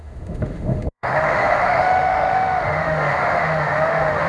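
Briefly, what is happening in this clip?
Lada Niva engines driving over snow.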